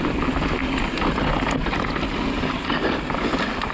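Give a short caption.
Downhill mountain bike ridden fast down a dirt trail: tyres rumbling and crunching over dirt and stones, with the chain and frame clattering over bumps and a steady rush of wind on the microphone.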